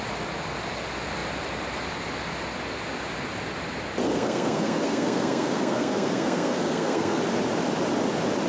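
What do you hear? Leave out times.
Roar of river whitewater rapids, steady churning water.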